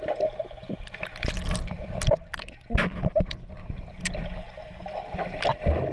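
Pool water gurgling and sloshing, heard underwater through a GoPro's waterproof housing, with many scattered sharp clicks and knocks.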